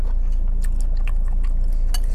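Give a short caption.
Close-up chewing and biting of meatballs from a bowl of bakso soup, with scattered light clicks of metal spoons against the bowl, over a steady low hum.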